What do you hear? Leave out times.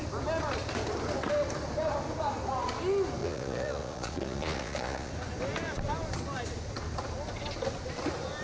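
Skateboards rolling on a concrete skatepark, with sharp clacks of boards and wheels hitting the concrete scattered throughout. People talk in the background.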